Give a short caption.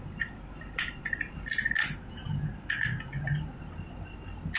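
Scattered faint clicks and small metallic clinks from a Shimano Saragosa SW14000XG spinning reel as its handle is fitted into the reel body by hand. About a dozen sharp clicks.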